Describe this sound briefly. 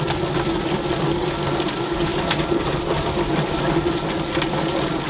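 Tub-style chicken plucker running: its electric motor spins the bottom plate with a steady hum while scalded chickens tumble and slap against the rubber plucking fingers. A garden hose sprays water into the drum to wash out the loosened feathers.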